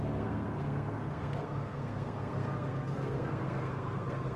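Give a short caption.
A steady engine drone.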